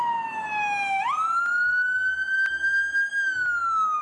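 Police car siren on wail: the tone falls slowly, rises quickly about a second in, holds high for a couple of seconds, then falls slowly again.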